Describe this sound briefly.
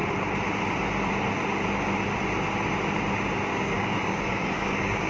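Crane truck's diesel engine running steadily to drive the hydraulics of its knuckle-boom crane, with a constant low hum, while the boom lifts a load.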